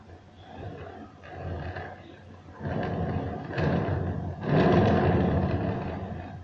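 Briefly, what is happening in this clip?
Plastic cake turntable being turned in spurts while whipped-cream frosting is smoothed on the cake, giving a rough grinding scrape that swells and fades several times.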